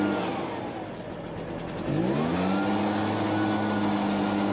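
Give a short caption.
Echo PB-580T backpack blower's two-stroke engine running steadily at high throttle.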